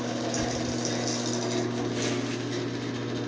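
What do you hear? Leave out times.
Craftsman garage door opener running with no door attached, its motor humming steadily while the trolley travels along the rail and rattles.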